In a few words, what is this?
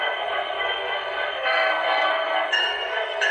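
model train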